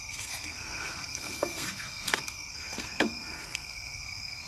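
Steady, high-pitched chorus of night insects such as crickets, with a few scattered short taps and knocks as a catfish and a plastic measuring board are handled on wooden dock planks.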